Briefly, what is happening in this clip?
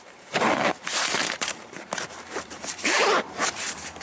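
Zipper on a fabric cushion cover of an upholstered armchair being pulled open in short rasping runs.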